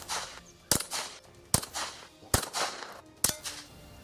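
.22 gunshots firing lead Crosman pellets driven by powder-actuated nail-gun loads instead of normal cartridges. Five sharp cracks come a little under a second apart, each trailing off in a short echo.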